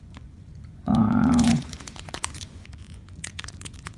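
Clear plastic bags of diamond-painting drills crinkling and clicking as they are handled, with scattered sharp clicks. About a second in, a short hum of a voice, lasting about half a second, is the loudest sound.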